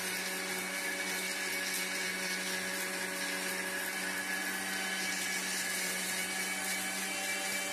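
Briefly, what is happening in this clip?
A few knocks as the mixer jar and lid are handled.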